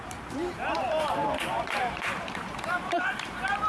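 Several men shouting and cheering outdoors just after a goal is scored, voices overlapping for a second or two.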